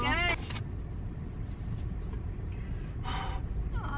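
Steady low rumble of road and engine noise inside a car's cabin, with a voice trailing off at the start and a brief voice sound about three seconds in.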